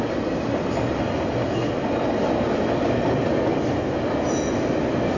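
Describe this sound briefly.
Twelve-car GO Transit bilevel commuter train rolling over a steel truss bridge.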